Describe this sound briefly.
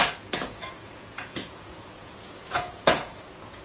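Scattered small knocks, clicks and rustles of handling, irregularly spaced.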